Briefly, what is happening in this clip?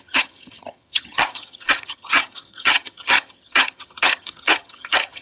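Close-miked chewing of a mouthful of black flying fish roe (tobiko).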